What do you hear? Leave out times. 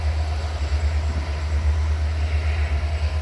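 Diesel-electric locomotive engine, a CFR Class 65 'Jimmy' with a General Motors engine, running with a steady low rumble as the locomotive moves slowly.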